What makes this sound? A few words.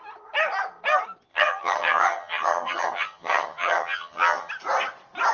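dog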